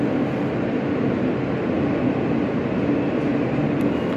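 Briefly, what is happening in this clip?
Alstom R160A New York City subway car running, heard from inside the car.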